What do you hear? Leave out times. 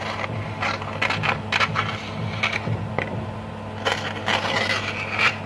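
Fresh banana leaf rustling and scraping as it is handled and cut into small squares, with scattered light clicks as pieces are laid on a plate. A steady low hum runs underneath.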